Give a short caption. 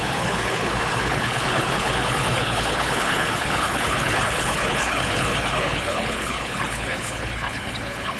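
Diesel train running past.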